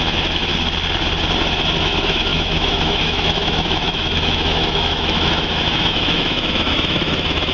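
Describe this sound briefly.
Sikorsky UH-60 Black Hawk helicopter taxiing with its twin GE T700 turboshaft engines and rotors running: a steady high turbine whine over a steady low rumble.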